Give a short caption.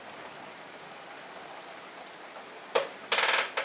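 Steady rain falling, an even hiss of rain on the surroundings.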